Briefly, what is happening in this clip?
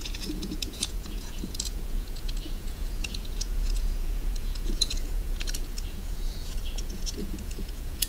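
Light, irregular clicks and scratches of small plastic parts being handled, as a plastic canopy is pressed and shifted over a tiny drone frame and its antenna wires are worked through it.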